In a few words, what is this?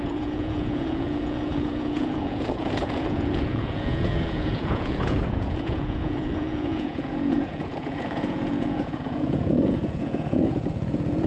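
dirt bike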